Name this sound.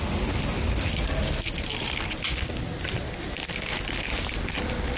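jingling metal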